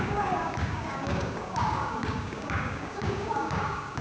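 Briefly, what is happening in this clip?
A basketball bouncing on a hardwood gym floor, irregular thuds as children dribble and play, with voices chattering around the court.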